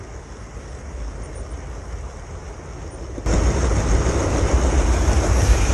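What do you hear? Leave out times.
DC-run OO gauge model trains running on the track.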